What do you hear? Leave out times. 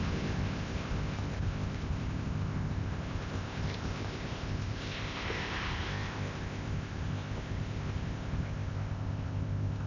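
Small waves washing onto a sandy shore, swelling and easing now and then, over a steady low rumble of wind on the microphone.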